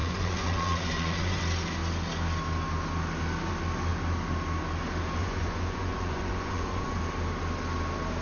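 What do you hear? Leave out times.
Heavy farm machinery engines running steadily: a continuous low drone with a few steady whining tones above it.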